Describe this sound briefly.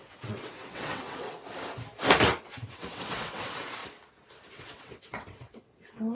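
Something rinsed under a running tap.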